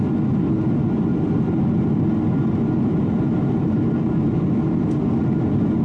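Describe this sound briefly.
Steady cabin noise of a Boeing 777-300ER in the climb: its GE90-115B turbofans and the rushing airflow make an even, low-pitched rumble inside the cabin.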